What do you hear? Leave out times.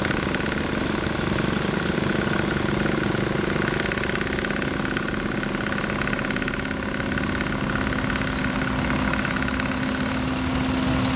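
Engine of a small Brookville industrial locomotive running steadily.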